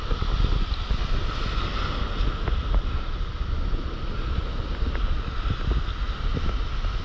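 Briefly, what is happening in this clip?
Ocean surf washing and breaking around a camera held at water level, with heavy wind and water buffeting on the microphone and small splashes throughout.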